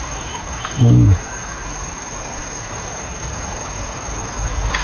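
Steady, high-pitched insect chorus from the surrounding forest, a continuous shrill drone at two pitches.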